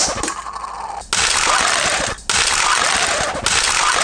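Die-cast toy cars being fired one after another out of a plastic spring-loaded launcher hauler, making a rapid clatter. The clatter comes in bursts about a second long that stop sharply, with brief breaks between them.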